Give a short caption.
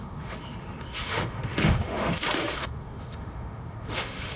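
Knocks and thumps on a plastic kayak as a caught pleco is handled.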